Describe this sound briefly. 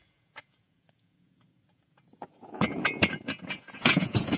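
Scattered metallic clinks and rattles of nuts, bolts and aluminium solar-rack parts being handled during assembly.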